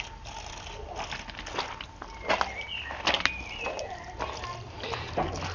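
Thin stream of water from an outdoor garden tap trickling onto bare feet and gravel, faint, with a few light clicks and a brief high squeak a little past the middle.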